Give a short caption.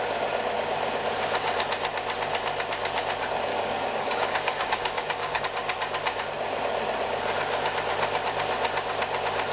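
Combination belt and disc sander running steadily, with pine pieces held against its moving belt for shaping. A constant motor hum sits under the gritty hiss of the abrasive on the wood.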